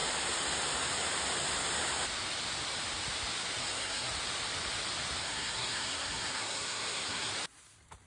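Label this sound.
rushing noise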